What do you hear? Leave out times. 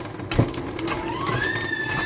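Black plastic spatula stirring and scraping sautéed bitter gourd and egg in a nonstick frying pan, with a few sharp knocks of the spatula against the pan.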